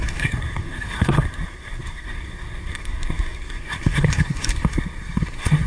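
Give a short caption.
Norco downhill mountain bike descending a loose, rocky trail at speed: tyres crunching over gravel and stones, the bike rattling and knocking over bumps.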